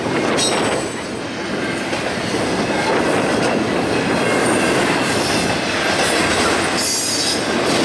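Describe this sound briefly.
Double-stack intermodal container train passing: steady noise of steel wheels running on the rails under the loaded well cars, with a thin high wheel squeal now and then.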